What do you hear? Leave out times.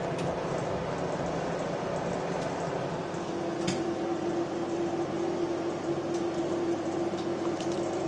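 700 W microwave oven running with its magnetron on, a steady hum over an even fan whir.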